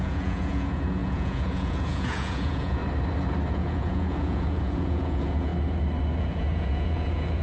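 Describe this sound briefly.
Union Pacific diesel locomotives passing close by, their engines running with a steady low drone that grows louder as the units go past.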